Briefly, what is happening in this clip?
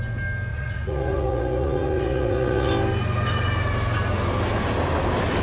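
Freight train locomotive horn sounding as the train reaches the crossing.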